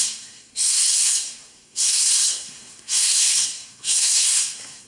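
Bicycle hand air pump driven in quick strokes, each stroke a hissing blast of air from its hose, about one a second. The air is forced into a gas stove burner's jet to blow out the dust clogging its small hole.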